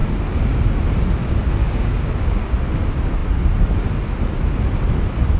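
Strong 25-knot wind buffeting the microphone: a steady low rush with no other clear sound.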